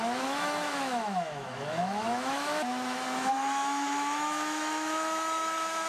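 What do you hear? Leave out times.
Kuvings SV500 high-powered vacuum blender's 1700-watt motor blending fruit and ice.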